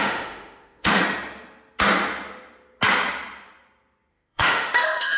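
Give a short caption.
Hammer striking a steel part on a Chevy C10 truck frame to knock it loose.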